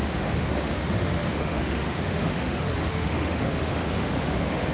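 Steady rushing noise of the Tule River's muddy floodwater in flash flood, pouring through yards and around houses.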